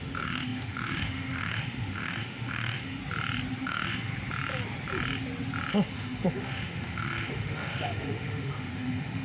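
Frog calling in a steady series of short croaks, a little under two a second, stopping about seven and a half seconds in. A couple of brief chirps break in about five and a half seconds in.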